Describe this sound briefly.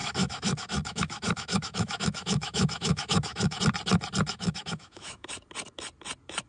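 Stone flake sawing and scraping a yew branch by hand.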